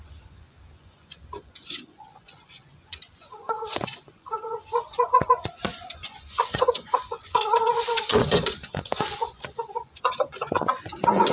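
Chickens, a bantam-cross rooster and a red junglefowl hen, clucking in short repeated notes from about three seconds in. Bursts of noise come around the middle and near the end.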